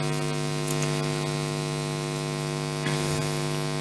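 Steady low electrical hum with a buzz of many even overtones, unchanging throughout.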